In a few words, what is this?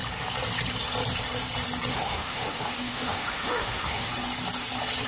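water tap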